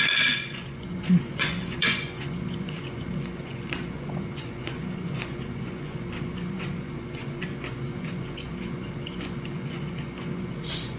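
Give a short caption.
Metal spoon and fork clinking against a ceramic plate.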